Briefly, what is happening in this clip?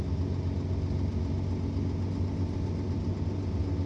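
Mercedes-Benz Citaro O530 city bus diesel engine running with a steady low rumble.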